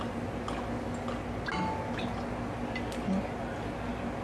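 An olive oil bottle handled just after pouring: faint scattered ticks and one sharp click a little under two seconds in, over a low steady hum.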